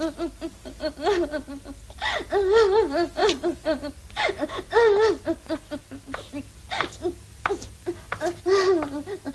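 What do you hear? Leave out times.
A young woman sobbing hard.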